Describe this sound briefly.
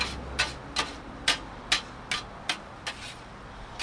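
Two metal griddle scrapers clacking and scraping on a flat stainless-steel griddle as noodles are tossed and chopped, over the sizzle of sauce frying on the hot plate.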